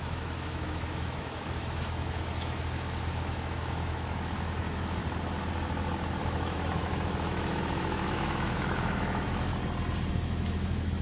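Steady low drone of engine-driven plant running at a concrete pour, growing slightly louder through the middle, with a few faint clicks and knocks over it.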